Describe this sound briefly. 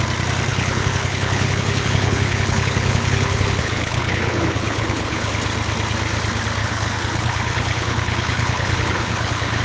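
Farm tractor's diesel engine running steadily with a fast, even chug, heard from on board the moving tractor.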